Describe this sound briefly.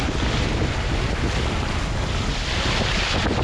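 Strong wind buffeting the microphone over the rush and splash of water along the hull of a Hobie Tandem Island sailing trimaran driven hard through choppy waves at about 9 mph.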